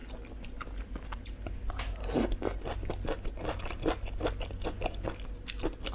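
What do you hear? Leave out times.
Close-miked eating sounds of a person eating thick noodles from a spicy broth: constant wet chewing and mouth clicks.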